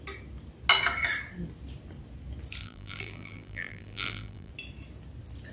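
Metal fork clinking and scraping against a ceramic dinner plate: a string of short, light clicks and scrapes, the loudest just after half a second in.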